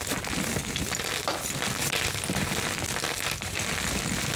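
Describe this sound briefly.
Blocks of gym chalk being crushed, a dense run of crunching and crumbling crackles throughout.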